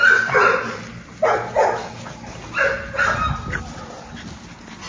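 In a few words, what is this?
dog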